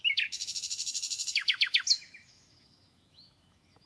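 A small bird singing: a fast, buzzy trill about half a second in, then a few quick falling notes and softer scattered chirps.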